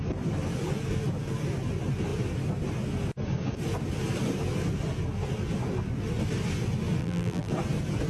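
Heavy seas washing over a fishing boat's deck: a steady, loud rush of water and wind with a deep rumble underneath. It cuts out briefly twice.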